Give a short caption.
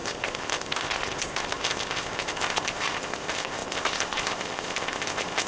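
Wood fire crackling in an open fireplace: an irregular scatter of sharp snaps and pops over a faint hiss.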